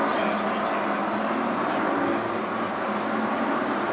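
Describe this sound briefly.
Crowd chatter: many overlapping, indistinct voices carrying on steadily in a large hall.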